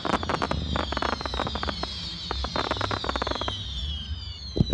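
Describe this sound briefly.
Fireworks barrage: many overlapping whistles falling in pitch over dense, rapid crackling pops.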